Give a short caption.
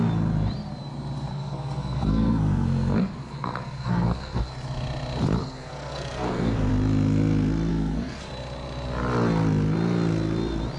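Greenworks 80V cordless electric snow shovel running through deep snow.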